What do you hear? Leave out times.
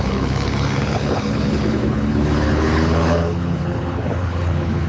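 Honda Civic's engine pulling hard under acceleration.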